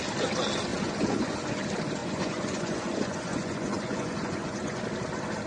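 Small motorboat running steadily across a reservoir, its motor and the water rushing past the hull making an even, continuous noise.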